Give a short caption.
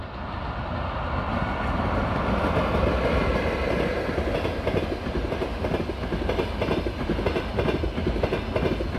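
A ChS200 electric locomotive and its passenger train approach and pass.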